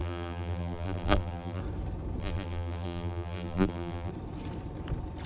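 Two sharp knocks of gear on the aluminium boat, the louder about a second in and another about three and a half seconds in as the landing net is picked up, over a steady low rumble.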